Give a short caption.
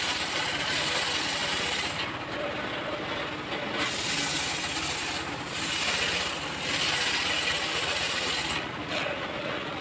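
Homemade engine-driven table circular saw ripping mahogany planks lengthwise: the engine and blade run steadily, and the blade's cutting noise swells and fades with each pass of the wood.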